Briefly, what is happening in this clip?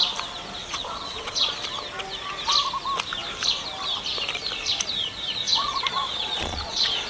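Birds chirping and trilling in a continuous, busy chorus, with a few short clucking calls from chickens and scattered light clicks.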